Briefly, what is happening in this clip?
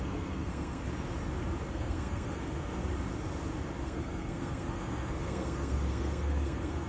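Steady low rumble with an even hiss over it from egg-coated pav frying on a large flat iron tawa.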